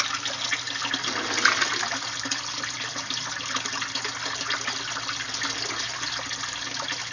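Water draining from an aquaponic grow bed's bell siphon, pouring out of a PVC elbow and splashing steadily into the fish tank below.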